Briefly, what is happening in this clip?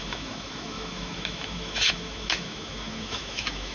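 Sharp plastic clicks and snaps from a Samsung phone's back cover being prised off.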